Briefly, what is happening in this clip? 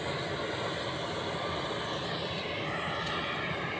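Deutz-Fahr M1202 E combine harvester running steadily as it moves through the grain field.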